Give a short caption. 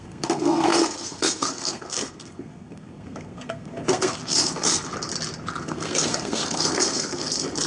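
Dry kibble rattling inside a plastic treat-dispensing ball as a dog noses and rolls it, in irregular bursts with short pauses between.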